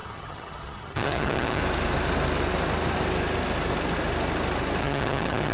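A truck engine running steadily at idle, with a low even hum, starting suddenly about half a second in after a quieter stretch of outdoor background.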